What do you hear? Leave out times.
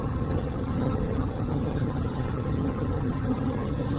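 Many honey bees buzzing at a hive entrance: a steady, continuous hum.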